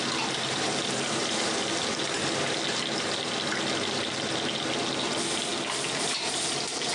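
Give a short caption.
Beef shanks sizzling as they fry in butter and oil in a stainless steel stockpot, with a few sharp clicks of metal tongs against the pot as the pieces are lifted out.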